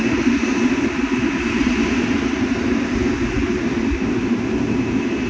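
XCMG motor grader's diesel engine running steadily, an even machine drone with no breaks.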